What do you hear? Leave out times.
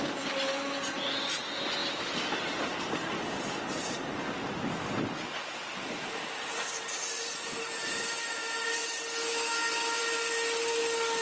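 Amtrak Superliner bilevel passenger cars rolling past on steel wheels, with a steady rumble and clatter of wheels on rail.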